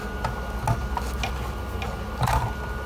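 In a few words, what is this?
screwdriver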